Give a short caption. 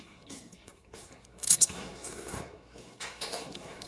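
A person eating close to the microphone: chewing and biting.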